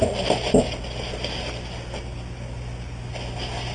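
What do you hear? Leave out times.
Rustling, crinkling and scraping of a soft body-armour panel and its stiff cover as they are handled and turned over on a table.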